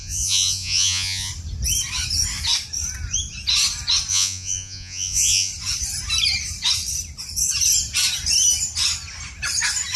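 Wild birds chirping and calling, many short high-pitched chirps overlapping without a break, over a faint low rumble of wind.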